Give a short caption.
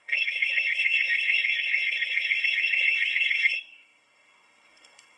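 Cheap Chinese 12 V motorcycle alarm siren (Master Racing, rated 125 dB) running through its tone cycle: a steady warble, a pause, rapid pulsing beeps, quick falling sweeps, another warble, two long rising whoops.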